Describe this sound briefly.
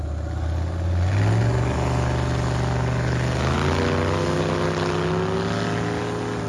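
Loud engine running and revving.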